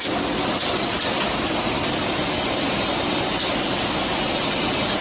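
Jumbo toilet-roll shrink-wrapping and sealing machine line running: a steady mechanical noise from the conveyor and machinery, with sharp clicks every second or so. Near the end, a steady motor hum with several pitches comes in.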